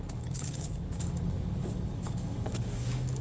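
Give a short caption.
Chef's knife clicking and scraping on a plastic cutting board as an onion is cut and peeled: scattered light clicks and rustles, over a low steady hum.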